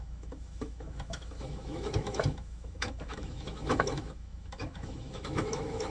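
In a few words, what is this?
sewing machine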